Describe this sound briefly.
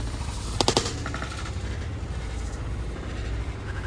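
Dogs panting as they play.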